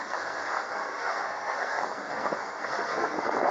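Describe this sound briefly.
Wind buffeting the microphone and water rushing and splashing past the hull of a small tour boat under way, in an uneven, gusty noise.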